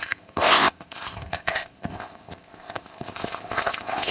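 Cardboard trading-card box, a Panini Rookie Anthology hobby box, being handled and opened by a gloved hand: cardboard rubbing and scraping, with a loud scrape just under half a second in and scattered small taps and clicks.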